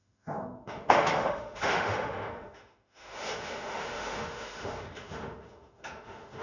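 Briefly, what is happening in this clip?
Corrugated steel roofing sheet being handled.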